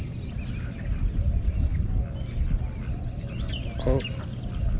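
A duck gives one short quack about four seconds in, over scattered high chirps of small birds and a steady low rumble.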